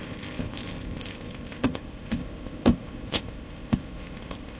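Short light clicks and taps about twice a second over a low hiss, handling noise from a short winter jigging rod held in a gloved hand as the lure is worked under the ice.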